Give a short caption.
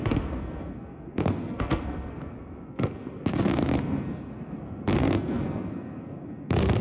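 Fireworks display.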